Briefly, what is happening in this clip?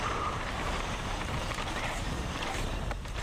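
Downhill mountain bike ridden fast over a dirt race track, heard from a camera on the bike: a continuous rush of wind and tyre noise with frequent knocks and rattles from the bike over bumps and roots. A few brief high squeaks stand out now and then.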